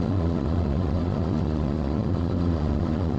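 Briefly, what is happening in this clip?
Steady cabin noise inside an Embraer ERJ145 regional jet on descent: the rush of air over the fuselage and the drone of its rear-mounted turbofan engines, with a low hum that holds unchanged throughout.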